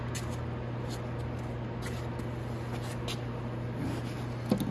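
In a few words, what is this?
room tone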